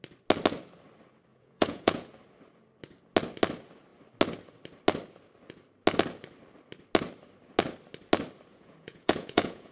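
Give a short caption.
A 100-shot, 1-inch firework cake firing shot after shot.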